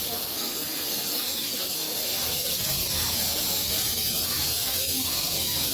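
Several rattlesnakes rattling at once: a steady, hissing buzz that grows a little louder about two and a half seconds in.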